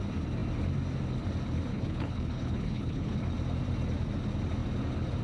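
Ford Fiesta rally car engine idling, a steady low note, with one short sharp click about two seconds in.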